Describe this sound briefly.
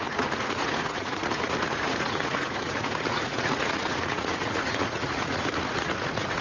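Steady rain falling on a lake and on an umbrella overhead: an even hiss full of small drop ticks.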